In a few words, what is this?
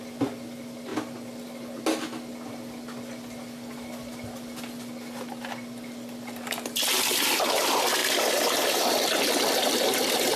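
pouring water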